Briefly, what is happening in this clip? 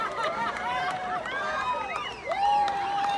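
Crowd cheering, whooping and shouting, many voices overlapping.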